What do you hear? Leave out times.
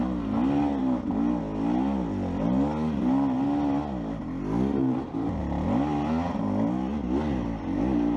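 Enduro dirt bike engine running close up, revving up and down in quick surges as the bike climbs a steep rocky trail.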